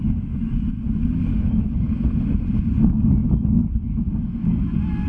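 Steady low rumble of city street traffic, buffeted by wind on the microphone.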